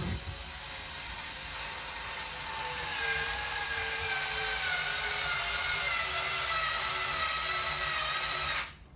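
Cordless electric screwdriver running for about nine seconds, driving a bolt into a 3D-printed print-head mount. Its whine slowly drops in pitch and grows louder about three seconds in as the bolt draws tight, then cuts off.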